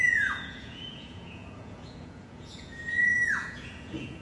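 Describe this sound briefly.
Black-naped orioles calling.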